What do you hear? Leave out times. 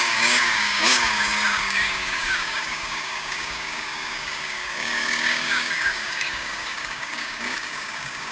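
KTM 65SX 65cc two-stroke single-cylinder dirt bike engine being ridden, its pitch rising and falling repeatedly as the throttle is opened and closed and gears change.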